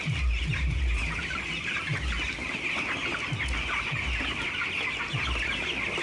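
A large flock of 19-day-old broiler chickens chirping and peeping, many short overlapping calls forming a constant chatter. Low thuds recur underneath about every half second to second.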